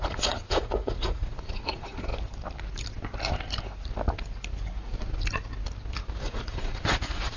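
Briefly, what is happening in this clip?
Close-miked eating of instant noodles in spicy broth: noodles slurped in and chewed, with many small wet mouth clicks.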